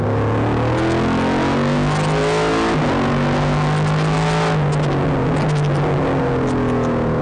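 The Nissan V8 of a Duqueine D08 LMP3 prototype running hard, heard from inside the cockpit. Its note steps in pitch about two and a half seconds in, then dips and climbs again near the end, as it shifts gears and drives through corners. The recording is overdriven and distorted.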